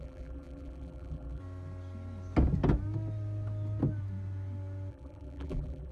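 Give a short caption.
Peugeot 207 CC's electric folding hard-top closing.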